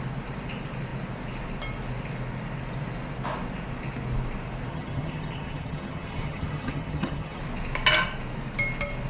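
Light clicks and taps of spoons against a glass mixing bowl over a steady faint hiss, with a few sharper clinks close together near the end.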